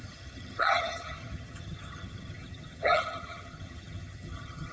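A dog barking three times, about two seconds apart, over a low steady rumble.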